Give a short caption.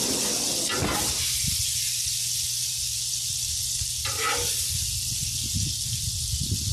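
Bananas foster sauce of butter, brown sugar and spiced rum sizzling steadily on a hot Blackstone flat-top griddle as the rum cooks off. A few sharp clinks.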